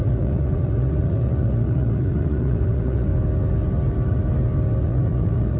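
Cabin noise of a Boeing 737-900 taxiing: a steady low rumble with a constant hum of several engine tones from its CFM56-7B turbofans at low power, heard inside the cabin.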